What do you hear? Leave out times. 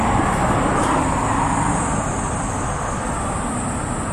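Street traffic.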